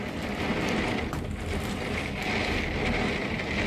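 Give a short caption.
Heavy shower rain pelting a window, heard from inside behind the glass.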